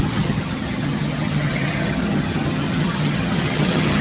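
Steady low rumble of city street traffic, with no clear events standing out.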